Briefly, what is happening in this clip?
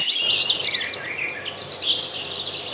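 Wild songbirds singing in repeated bouts of rapid, high chirps, with a steady high buzz in some of the gaps.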